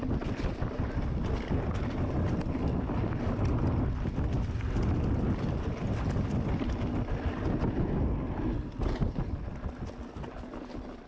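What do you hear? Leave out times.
Mountain bike descending a dirt forest trail at speed, heard from a camera on the rider: wind rushing over the microphone with the tyres rumbling and the bike rattling over the rough ground.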